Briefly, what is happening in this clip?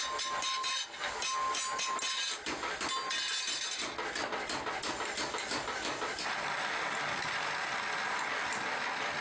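Rapid light hammer taps on steel as the handle rivets of a meat cleaver are peened over on an anvil.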